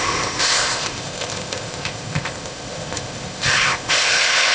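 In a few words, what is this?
cordless screwdriver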